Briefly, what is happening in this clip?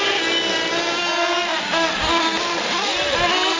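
Several 1/8-scale nitro R/C trucks' small two-stroke glow engines racing around a dirt track. Their high-pitched engine notes overlap, each rising and falling in pitch as the trucks rev up on the straights and back off into the turns.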